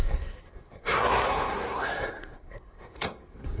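A man's long, exasperated sigh, a breathy out-breath that fades away, from frustration at a dropped C-clip. A single sharp click follows near the end.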